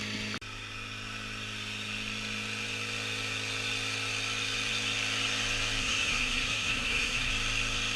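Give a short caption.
An inflatable boat's outboard motor runs steadily at speed, with water rushing past the hull.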